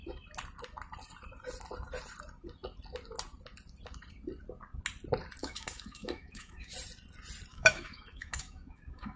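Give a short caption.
Close-miked eating sounds: chewing shrimp and instant noodles, with repeated sharp clicks of chopsticks against a ceramic bowl.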